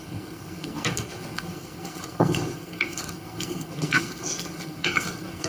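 A white spoon knocking lightly against a small bowl: a handful of sharp clicks and taps at irregular intervals, over a faint steady low hum.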